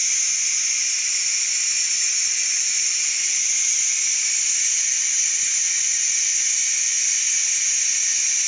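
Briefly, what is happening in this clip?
Ninja Foodi pressure cooker venting steam through its open pressure-release valve: a steady hiss that does not let up, the pressure being let off after a high-pressure cook so the lid can be opened.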